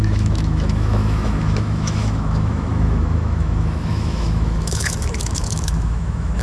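A steady low hum of a running motor or engine, made of several even tones. About four and a half seconds in comes a quick cluster of sharp clicks.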